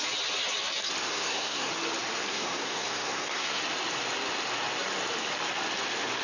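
Hot oil sizzling steadily as potato slices fry, then as raw chicken pieces cook in a steel pot. The sizzle drops a little about a second in, and there is a single light tap about halfway through.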